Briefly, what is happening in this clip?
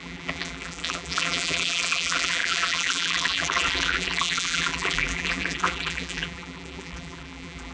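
Metal vise parts and wire being handled and set down in a plastic tub, a run of light clicks and knocks.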